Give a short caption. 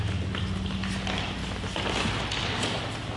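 Paper rustling and crackling as a sealed bid envelope is opened and its pages unfolded, in a series of short crisp rustles. A steady low hum runs underneath.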